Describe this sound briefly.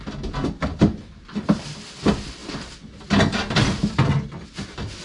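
Irregular knocks, clatter and rustling as frozen fish and boxes are handled inside an open chest freezer.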